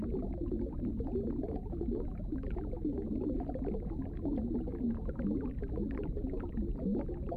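Underwater ambient noise picked up by a camera below the surface: a steady low rumble of moving water with an irregular gurgling warble and many small clicks and ticks.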